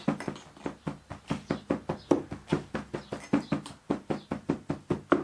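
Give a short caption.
Moulding sand being rammed into a wooden casting flask with a hand rammer.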